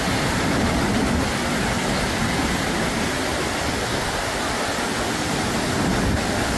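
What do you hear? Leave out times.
Whitewater rapids of the creek below Yosemite Falls rushing over boulders.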